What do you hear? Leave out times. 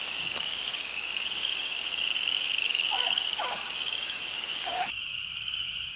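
A steady chorus of frogs trilling together in a high, pulsing drone.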